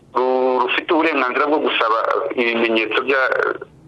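Speech only: a person talking almost without pause, with a thin, tinny sound.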